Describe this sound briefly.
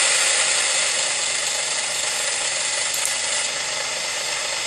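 Recorded Class 101 diesel multiple unit engine sound played by a Zimo sound decoder through the N gauge model's tiny speaker: a steady, thin engine drone with no bass.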